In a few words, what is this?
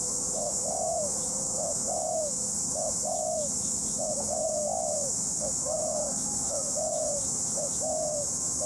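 dove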